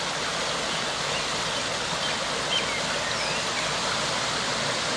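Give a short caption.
Steady rushing of a clear mountain stream, an even wash of running water with no change in level.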